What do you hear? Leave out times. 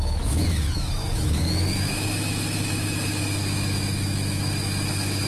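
A motorcycle engine starting up and revving.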